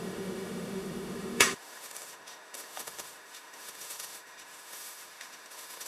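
Thin clear plastic bag crinkling faintly as handmade dumplings are packed into it, starting about two seconds in. Before that a steady low hum, cut off by one sharp click.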